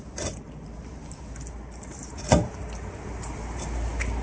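A cat eating from a bowl: faint clinks and ticks, with two short knocks, the louder one about two and a half seconds in, over a low rumble of wind.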